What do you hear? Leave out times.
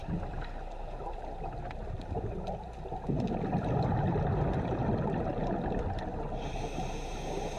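Underwater scuba breathing picked up through a camera housing: a regulator's hiss on the inhale and bubbling, gurgling exhalations.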